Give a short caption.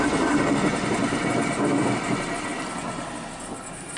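GE ASV05LCS1 window air conditioner running, its compressor humming with the fan blowing.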